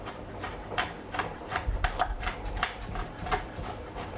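Kitchen knife rough-chopping juniper berries on a chopping board: quick, even taps of the blade on the board, about four a second.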